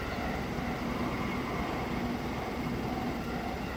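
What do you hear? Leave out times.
Japanese level-crossing warning bell ringing in a fast, even ding-ding-ding while a train passes.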